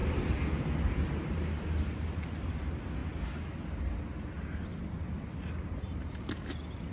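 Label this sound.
vehicle engine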